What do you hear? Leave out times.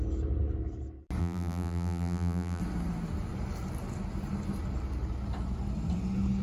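Low, steady rumble of a car engine running, heard from inside the car's cabin, with a faint hum that rises and falls slightly in pitch.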